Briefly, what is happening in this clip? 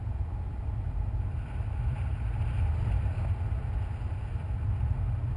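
Airflow buffeting the microphone of a camera carried by a paraglider in flight: a steady low rumble with a fainter hiss above it.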